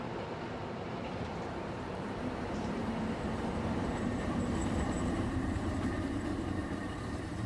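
Train running noise: a steady rail rumble with a low hum that swells a little between about two and a half and five and a half seconds in.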